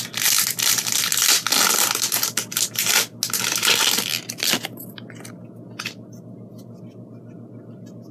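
Foil wrapper of a Pokémon TCG Generations booster pack being torn open and crinkled in the hands, a dense run of ripping and crackling that stops about four and a half seconds in.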